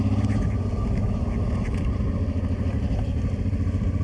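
Honda Transalp's V-twin engine running with a steady note as the motorcycle rolls slowly round a bend, heard from the bike itself.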